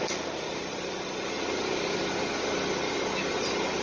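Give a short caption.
Steady engine-like mechanical hum running in the background.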